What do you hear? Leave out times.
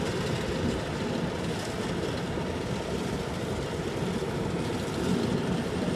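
Kubota rice combine harvester running steadily as it moves through the paddy, a continuous low engine and machinery drone.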